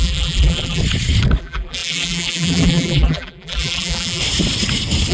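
Spinning reel being wound in, its gears and rotor turning with mechanical clicking, under wind noise on the microphone. The sound drops away briefly twice, about one and a half and three and a half seconds in.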